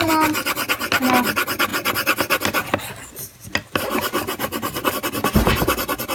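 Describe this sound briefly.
Pencil scratching rapidly back and forth on paper in fast colouring strokes.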